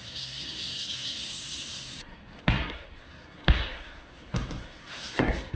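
Compressed air hissing steadily into a tyre through an inflator chuck, with a low hum, cutting off suddenly about two seconds in. Then the steel-wheeled tyre is bounced on the concrete floor four times, about a second apart, each a sharp thud.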